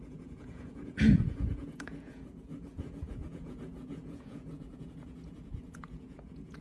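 Colored pencil scribbling back and forth on paper, shading with lines laid close together. There is a brief, louder noise about a second in.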